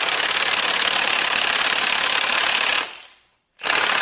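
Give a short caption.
Impact wrench hammering on the chipper's clutch hub. It gives a few short bursts.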